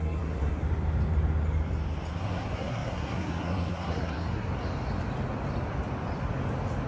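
Steady low vehicle rumble with a hum that eases off about one and a half seconds in, leaving a steady rushing noise.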